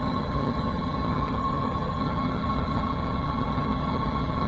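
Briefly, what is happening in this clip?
Helicopter engine and rotor running steadily, heard from inside the cabin as a steady whine over the low rotor noise.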